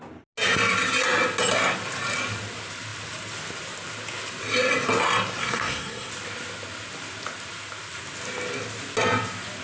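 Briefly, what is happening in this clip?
Home kitchen cooking sounds.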